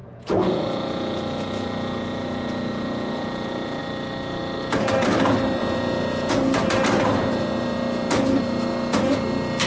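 The electric motor and hydraulic pump of a hydraulic gutter elbow crimping machine start up about half a second in and then run with a steady hum. Two clusters of clattering clicks come about five and seven seconds in, with single clicks after, as the crimper is cycled from its push-button controls.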